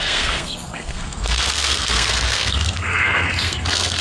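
Plastic treat bag crinkling and rustling as it is handled, the crackle starting about one and a half seconds in and running on, over a steady low rumble.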